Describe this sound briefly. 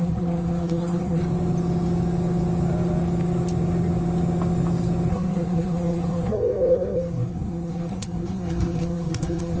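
Steady hum and whine of the Boeing 717's rear-mounted Rolls-Royce BR715 turbofans, heard inside the cabin while taxiing.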